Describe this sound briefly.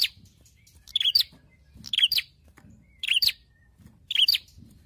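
Caged prenjak calling.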